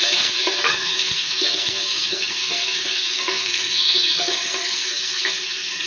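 Sliced onions and green chillies sizzling in hot ghee in a pressure cooker, stirred with a wooden spatula that scrapes and knocks against the pot, in scattered clicks over a steady hiss.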